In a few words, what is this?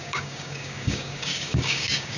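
gun parts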